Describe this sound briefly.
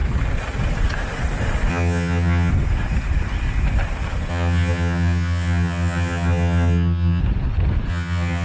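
Wind buffeting the microphone and mountain bike tyres rumbling over a dirt trail on a fast descent, with scattered clicks and rattles from the bike.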